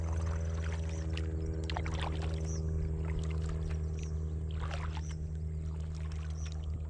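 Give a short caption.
Kayak paddle strokes: the paddle blades dipping and splashing in the water, with irregular drips and splashes, over a steady low hum.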